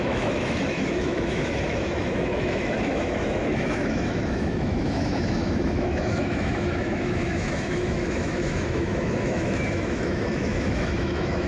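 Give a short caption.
Cars of a Norfolk Southern mixed freight train rolling past close by: a steady, loud rumble of steel wheels on rail.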